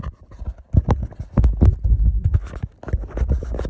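Irregular clicks and knocks over a low rumble: handling noise from a phone being jostled and tumbled in the hand.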